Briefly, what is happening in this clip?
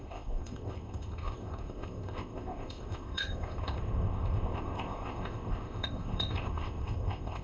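Close-miked eating sounds: metal spoons clink against glass bowls and plates in sharp, ringing taps, a handful of them loud. Between the taps come chewing and the tearing of luchi, the puffed fried bread.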